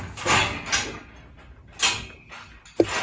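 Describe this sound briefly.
Irregular scraping and rustling with a few sharp knocks, the sound of objects being handled and moved.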